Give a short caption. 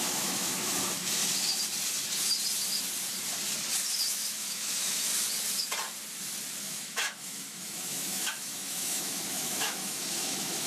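Steady, loud hiss of air being drawn into a sewer-cleaning vacuum hose.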